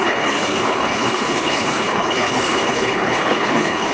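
Steady room tone: an even hiss with a faint, steady high whine and no distinct events.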